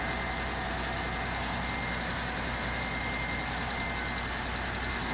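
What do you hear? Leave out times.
Caterpillar 3412 V12 marine diesel, the trawler's main engine, running steadily under way. It is heard from inside the engine room as a loud, even drone with a constant thin high whine over it.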